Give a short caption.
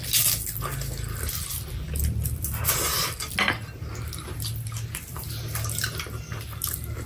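Close-miked eating by hand: chewing and lip smacking, with fingers squishing rice into curry on plates in many short wet clicks.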